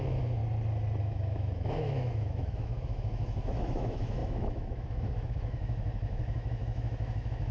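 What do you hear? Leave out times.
Honda CB500's parallel-twin engine running at low speed while the motorcycle is ridden.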